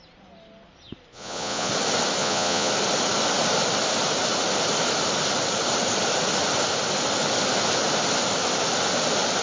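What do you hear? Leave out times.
Mountain stream rushing over rocks.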